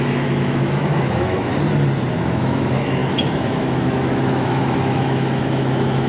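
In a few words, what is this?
motorcycle engine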